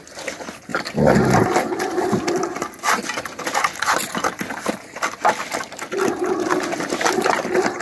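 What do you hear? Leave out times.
Alabai puppies eating from metal bowls: wet chewing and lapping with frequent small clicks and scrapes of muzzles and food against the bowls.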